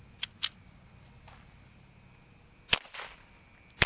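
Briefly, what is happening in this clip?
Ruger Mark I .22 Long Rifle semi-automatic pistol firing about ten shots.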